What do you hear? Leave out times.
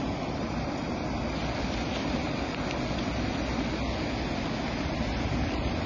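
Swollen floodwater rushing over the banks and pouring down a cascade under a road: a steady, unbroken rush of water.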